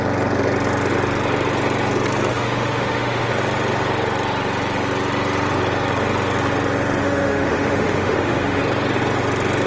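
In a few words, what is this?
lawn mower engine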